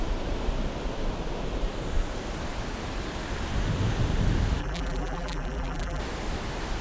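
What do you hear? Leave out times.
Wind buffeting the microphone over a steady rush of wind and open water, with gusty low rumbles and no distinct events.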